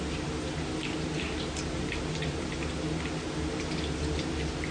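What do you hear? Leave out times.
Fingertips massaging a cleansing balm over the face: many faint, irregular wet squishes and small sticky clicks of oiled skin, over a steady low hum.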